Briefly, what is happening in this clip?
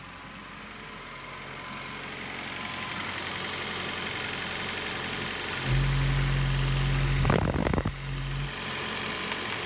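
Ford Focus 1.6-litre petrol engine (code FYDA) being started: a few clicks and a short whir.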